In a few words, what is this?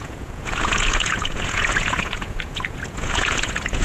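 bird splashing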